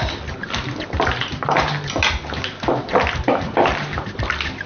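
Gloved hands mixing chicken wings in a sticky marinade in a stainless steel bowl: irregular wet squelches and sloshes, a few each second.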